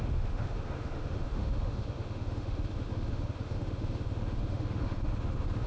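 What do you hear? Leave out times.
A vehicle engine running on the move, with a steady low rumble.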